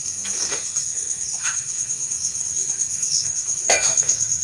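An insect trilling steadily in the background, a high, rapidly and evenly pulsing note. A single sharp click comes about four seconds in.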